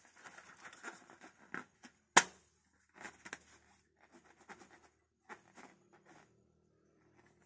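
Hands squeezing and rubbing a small filled latex balloon: irregular rubbery squeaks, crackles and rustles, with one sharp snap about two seconds in. The handling grows fainter and sparser in the second half.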